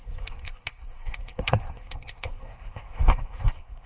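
Footsteps crunching quickly through dry leaf litter, with irregular knocks and bumps from the handheld camera as the player moves, the heaviest thuds in the second half.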